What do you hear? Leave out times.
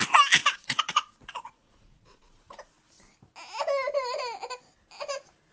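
Short bursts of non-word vocal sounds, laughing and crying out.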